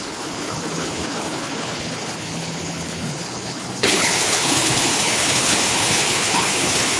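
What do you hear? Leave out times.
Waterfall: a steady rush of falling water that slowly grows louder.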